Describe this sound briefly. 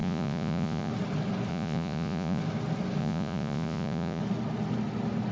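A steady motor hum from a kitchen exhaust fan.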